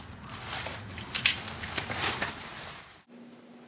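Crinkling of a plastic protective suit and a few sharp clicks as a helmet is handled, falling to near silence about three seconds in.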